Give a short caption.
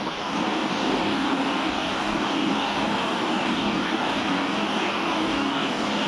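Steady rushing and bubbling of live steam being blown into a dye bath in an open steel dyeing vat, the liquor churning and frothing.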